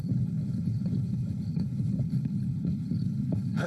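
Horror-film soundtrack: a steady low drone under a thin, steady high tone, with a few faint clicks. Just before the end comes a short wavering sound that bends in pitch, like a cry.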